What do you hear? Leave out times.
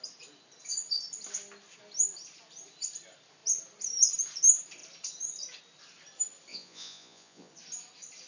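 Squirrel monkeys giving many short, very high-pitched squeaks and chirps in quick succession while they wrestle and chase each other.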